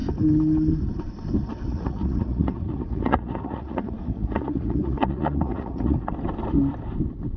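Wind buffeting the microphone in a loud low rumble, with many scattered sharp clicks through it.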